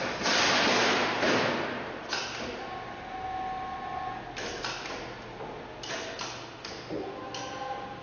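A large sheet of 24-gauge steel flexing with a loud rushing wobble as it is lowered, then knocking and clanking in a series of sharp taps as it is slid into place on the folder's bed. Brief steady ringing tones sound in between.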